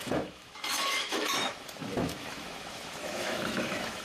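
Wooden spoon stirring chicken pieces through a simmering cream sauce in a metal pan: wet sloshing with four or five knocks of the spoon in the first couple of seconds, then a steadier simmer.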